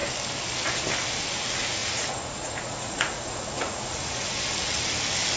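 Paint roller working wet DuraTex roller-grade texture coating over a speaker cabinet: a soft, steady rustling hiss with a few faint clicks, over a steady high whine.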